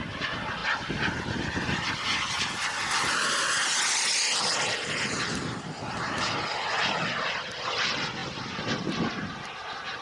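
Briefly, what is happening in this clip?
Kingtech K140 turbine of an RC F1 Fortune jet running continuously in flight: a rushing roar with a high turbine whine.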